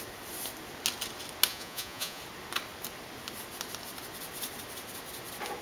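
Hand pepper mill being twisted to grind pepper, giving scattered sharp clicks, most of them in the first three seconds and then only a few faint ticks.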